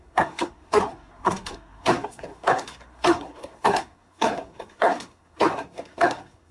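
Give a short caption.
Hands and forearms striking the wooden arms of a Wing Chun wooden dummy during hand drills.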